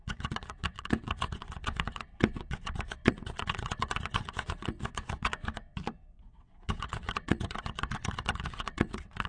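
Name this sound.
clicking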